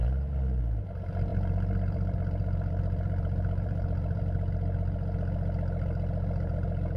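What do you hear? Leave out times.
A 1999 Jeep Cherokee XJ's 4.0L straight-six, straight-piped with its muffler deleted, is warm-started at the exhaust tip.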